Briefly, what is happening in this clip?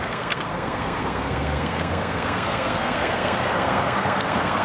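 City street traffic: a steady wash of passing cars at a busy intersection, with a faint wail rising and falling in the distance.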